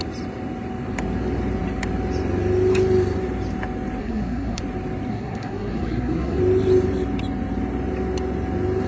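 A motor runs steadily, its drone swelling and fading about three times, over a low rumble.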